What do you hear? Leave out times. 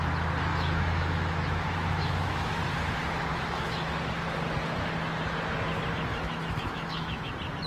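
Small birds chirping.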